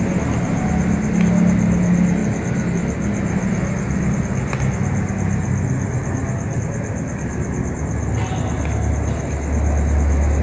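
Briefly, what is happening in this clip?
A cat eating dry kibble from a plastic tub, with scattered sharp clicks of chewing and kibble moving, over a low rumble and a steady high chirring of crickets.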